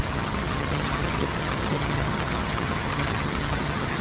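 Steady hiss of rain falling on wet pavement, with no distinct events standing out.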